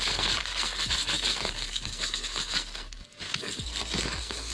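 Crinkling rustle with many small clicks as an engine cover gasket is handled and laid out, dipping briefly about three seconds in.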